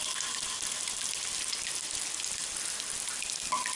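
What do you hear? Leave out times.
Cave ambience: water dripping in a cave.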